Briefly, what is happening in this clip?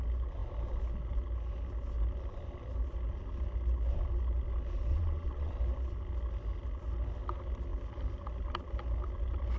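A vehicle engine runs steadily under load on a steep climb, with a constant low rumble of wind and road noise.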